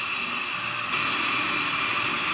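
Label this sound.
CNC router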